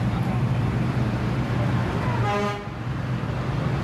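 Steady low hum of road traffic, with a short vehicle horn toot about two and a half seconds in.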